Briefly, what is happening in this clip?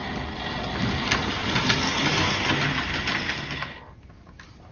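HO scale CSX diesel model locomotive running along the track.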